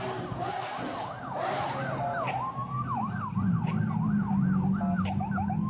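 A siren wailing in a fast up-and-down yelp, a few sweeps a second, over the low, steady running of Lamborghini engines as the cars pass at walking pace. A louder engine swell comes about half a second in.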